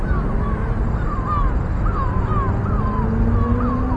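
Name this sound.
bird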